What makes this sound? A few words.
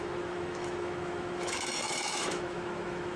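hand tool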